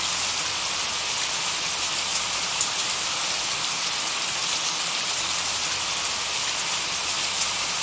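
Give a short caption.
Steady rain falling, an even, unbroken patter, with a few single louder drop hits standing out now and then.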